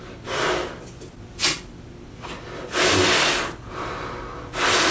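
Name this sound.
breathing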